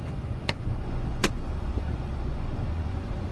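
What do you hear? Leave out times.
Steady low rumble of a semi-truck's engine and tyres heard inside the cab while driving.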